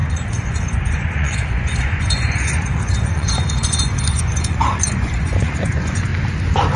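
Shepherd-mix dog trotting across grass with a toy in her mouth, with light metallic jingling and clicking as she moves, over a steady low rumble.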